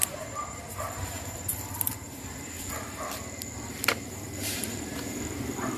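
A low engine rumble, as of a vehicle passing, building toward the end, under a steady high-pitched insect call. A few sharp clicks, the sharpest about four seconds in.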